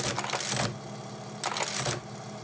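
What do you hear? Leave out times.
Teletype Model 15 clattering as characters are typed and printed.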